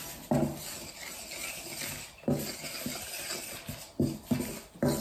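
Wooden spoon stirring dry glutinous rice flour and tapioca flour in a glass mixing bowl. It gives about five short knocks and scrapes against the glass, with a faint rubbing of flour between them.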